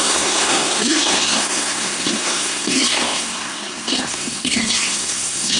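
Grated carrot and egg stir-frying in a large iron kadai, sizzling steadily, while a metal ladle scrapes across the pan in repeated stirring strokes.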